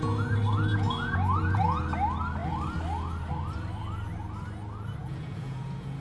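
Emergency-vehicle siren in a fast yelp: quick rising-and-falling sweeps about three times a second, fading and stopping a little over four and a half seconds in.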